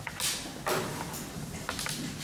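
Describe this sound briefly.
A few irregularly spaced sharp clicks and knocks.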